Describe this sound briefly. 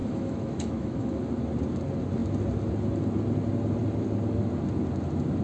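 Steady engine and tyre noise of a car driving along a city street, heard from inside the cabin.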